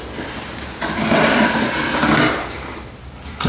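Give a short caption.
Small trowel scraping and spreading Laticrete Hydro Ban liquid waterproofing over the cement backer board of a shower curb, in a series of short strokes.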